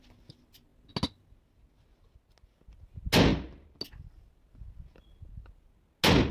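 Two gunshots about three seconds apart, each with a short echoing tail. Faint clicks come in between from the black-powder loading tools and lead balls being handled.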